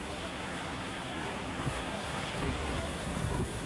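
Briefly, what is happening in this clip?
Whitewater rapid rushing loudly and steadily around a kayak, with wind buffeting the camera microphone in low gusts.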